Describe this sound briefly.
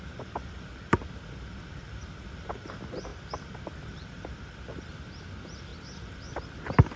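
Basketball bouncing hard on an asphalt outdoor court.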